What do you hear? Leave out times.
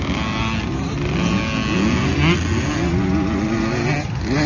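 Several small kids' dirt bikes riding past together, their engines overlapping and revving up and down. The pitch climbs steeply several times as the riders open the throttle out of the bend.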